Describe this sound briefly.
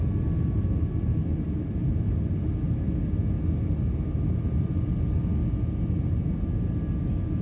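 Boeing 737-400's CFM56 jet engines running with a steady, dense rumble.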